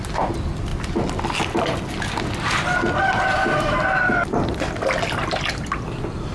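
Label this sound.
rooster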